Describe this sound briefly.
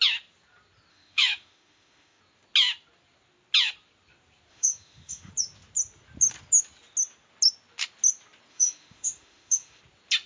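Long-tailed shrike calling.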